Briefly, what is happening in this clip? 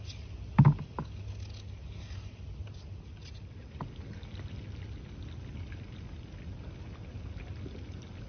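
Knife peeling and slicing a raw potato by hand: scattered soft clicks and knocks as the blade cuts and slices drop into a cardboard tray.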